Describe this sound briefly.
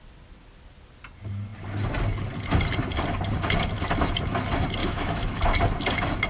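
Miele front-loading washing machine tumbling wet laundry in the wash.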